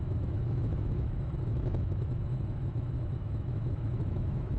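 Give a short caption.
Steady low rumble picked up by an outdoor webcam's microphone, loud and unchanging throughout, with no distinct calls or events.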